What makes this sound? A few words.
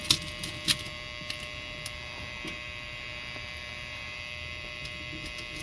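lock pins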